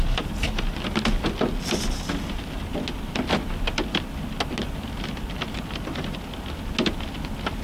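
Raindrops tapping on a car's roof and windshield, heard from inside the car: irregular sharp ticks over a steady low background noise, growing sparser after about five seconds.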